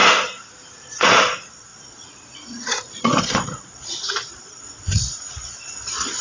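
Piston being knocked down through a ring compressor into a cylinder bore of a Perkins diesel engine block: two sharp knocks in the first second and a half, then light metallic clicks and clinks as the piston settles and the ring compressor comes off.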